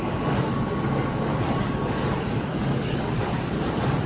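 Subway train leaving an underground station, its cars running past the platform with a steady, loud rush of wheels and running gear. A thin steady tone stops about halfway through.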